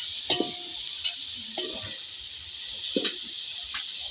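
Sliced onions sizzling in hot oil in a pan, with a steady hiss. A wooden spoon stirs them, scraping against the pan several times.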